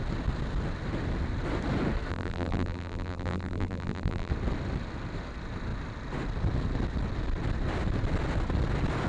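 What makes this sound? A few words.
motorcycle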